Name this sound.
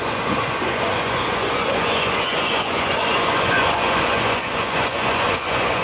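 plastic bag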